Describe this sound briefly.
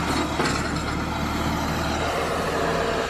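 Baoding wheel excavator's diesel engine running as the machine is driven.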